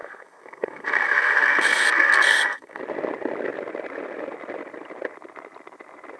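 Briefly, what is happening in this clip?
A diver breathing on a demand regulator, heard over the dive communications line.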